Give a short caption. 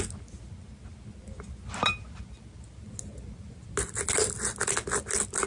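Glass jars and a glass bottle being handled and tapped.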